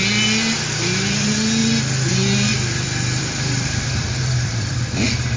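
Kawasaki KX85 two-stroke dirt bike engine revving in three or four rising bursts during the first half, then running at a steadier pitch.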